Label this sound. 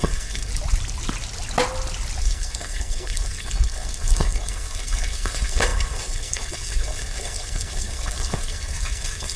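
tennis racket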